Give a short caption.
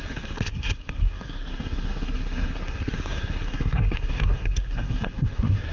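Dirt bike engine running under riding load, its pitch rising and falling as the throttle opens and closes, heard through wind noise on the helmet-mounted microphone.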